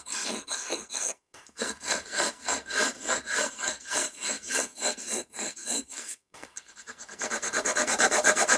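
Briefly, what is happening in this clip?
Seria 100-yen glass pen nib scratching on Midori MD Cotton paper.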